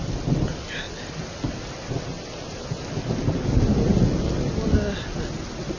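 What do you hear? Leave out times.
Steady rain ambience with low rolls of thunder.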